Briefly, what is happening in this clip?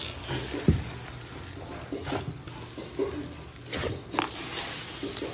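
White slime packed with small foam beads (floam) being pressed, poked and stretched by hand, giving an irregular run of sharp little clicks and crackles with soft squishing in between.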